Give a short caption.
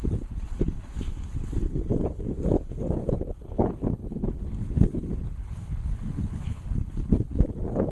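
Digging a plug out of grassy turf with a hand digger and bare hands: irregular scraping, tearing roots and crumbling dirt close to the microphone, with wind rumbling on the mic.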